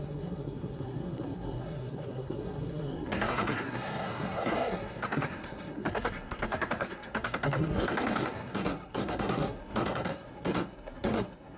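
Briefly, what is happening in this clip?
A GMC military truck's engine running steadily.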